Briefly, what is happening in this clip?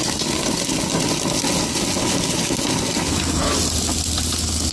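Thick ribeye steak sizzling under an infrared grill's overhead burner, with scattered pops.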